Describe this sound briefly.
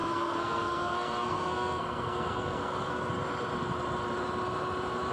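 Sur-Ron X electric dirt bike at riding speed: a whine from its electric motor and drivetrain over wind and tyre noise.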